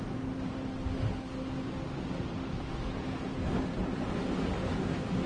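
Sea surf breaking and washing over rocks: a steady rush of waves that swells and eases slightly, with a faint low steady hum underneath.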